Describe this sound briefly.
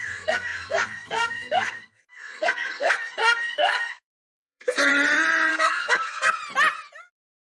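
A person laughing in quick repeated pulses, in three bouts with short breaks between.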